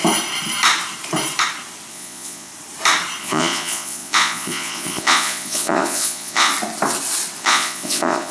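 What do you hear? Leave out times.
Bread dough being kneaded by hand in a ceramic bowl: irregular soft knocks, slaps and scuffs of dough and hands against the bowl.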